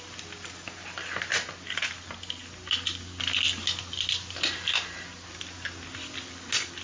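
Keys and a metal split key ring clicking and clinking as fingers thread a car key fob onto the ring: light, irregular clicks, about eight in all, some with a short metallic ring.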